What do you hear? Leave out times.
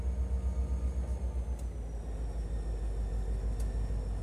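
Southern Railway diesel locomotive No. 2601 passing close at low speed, its diesel engine running with a low throb, a steady high whine above it and occasional sharp clicks.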